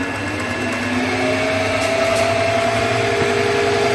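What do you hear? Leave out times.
Milling machine spindle starting up and running, spinning a Chrysler distributor with its cap off.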